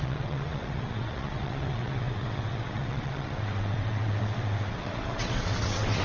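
Street traffic with a nearby vehicle engine idling as a low steady hum that drops in pitch about three and a half seconds in, and a short sharp hiss near the end.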